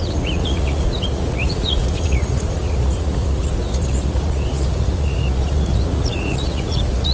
Lietzengraben, Berlin Buch, Deutschland - quiet field ambience in spring
having a rest at Lietzengraben, a half natural half man made ditch, little river, creek or brook, which is of high importance to the ecological condition in this area. Quiet field ambience with gentle wind in trees and dry weed.
(Tascam DR-100MKIII, DPA4060)